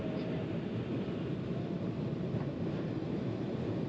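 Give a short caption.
Cabin noise of an Emirates Boeing 777-300 at takeoff thrust: the engines and rushing air make a steady, dense, low rumble as the jet lifts off and climbs away.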